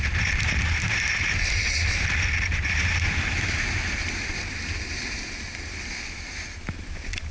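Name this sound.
snowboard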